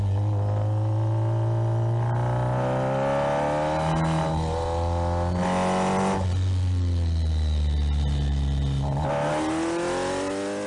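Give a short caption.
Kawasaki Ninja 1000SX inline-four engine heard from on board, accelerating hard: its pitch climbs repeatedly, broken by short gaps at each upshift.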